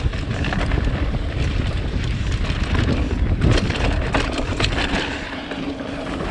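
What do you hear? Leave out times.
Mountain bike riding fast down a dirt trail: tyres rolling over dirt and rocks, with the bike rattling over bumps, under heavy wind noise on the microphone.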